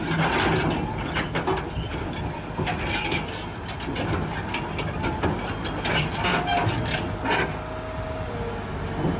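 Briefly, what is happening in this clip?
Liebherr crawler excavator's diesel engine running under load as the machine tracks along a steel lowboy trailer deck and swings its boom, with irregular clanks and knocks from the steel tracks on the deck.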